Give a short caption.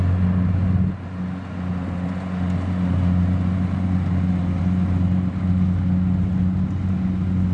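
Kubota DC-70 combine harvester running under load as it cuts and threshes rice: a steady low diesel drone with the clatter of its threshing machinery.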